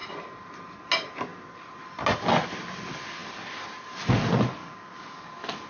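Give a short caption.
Scattered knocks and clicks of things being handled, like a cupboard or dishes.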